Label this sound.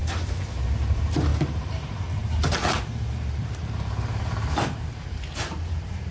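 shovel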